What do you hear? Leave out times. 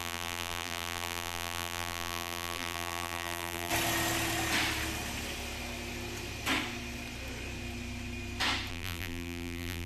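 2013 Chevrolet Equinox's 2.4-litre Ecotec four-cylinder engine idling steadily.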